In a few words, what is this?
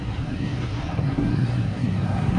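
passenger train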